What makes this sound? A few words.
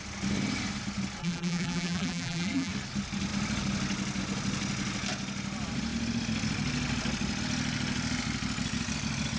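motorcycle engine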